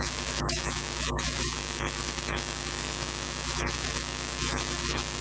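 Steady electrical mains hum under a loud static hiss, with no voice coming through, broken by several very short dropouts.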